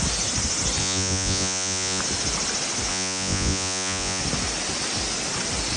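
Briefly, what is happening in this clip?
Steady rushing of a forest river, with irregular low buffeting on the microphone.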